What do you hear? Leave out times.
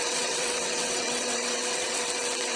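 Electric mixer grinder with a stainless-steel jar running at speed, blending curd, sugar and ice cubes into lassi, a steady motor whine.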